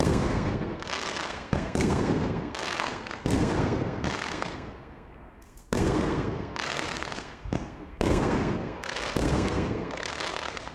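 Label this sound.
fireworks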